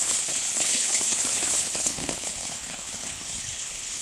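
Ground fountain firework spraying sparks: a steady high hiss with dense crackling that thins out after about two seconds.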